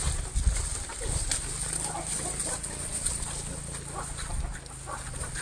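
Pigs, a sow and her piglets, rooting and chewing among sugarcane leaves: faint rustling and crunching with many small clicks.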